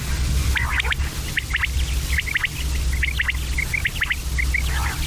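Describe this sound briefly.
Common quail calling: repeated runs of short, high, clipped notes that come in thick bursts, over a steady low hum.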